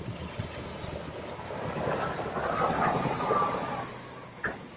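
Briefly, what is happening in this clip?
A vehicle driving through deep flood water past the microphone.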